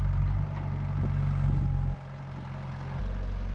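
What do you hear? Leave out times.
Komatsu hydraulic excavator's diesel engine running steadily while it digs, with a few short knocks.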